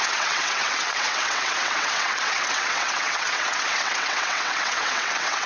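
Large seated audience applauding steadily, a sustained wash of clapping that starts to thin out near the end.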